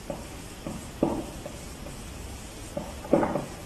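Marker pen writing on a whiteboard: faint short strokes at an uneven pace, the clearest about a second in and just after three seconds.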